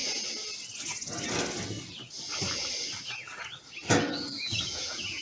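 Border Collie puppies play-fighting on a wooden deck: irregular scuffling, mouthing and breathing sounds, with a sudden louder scuff about three and a half seconds in.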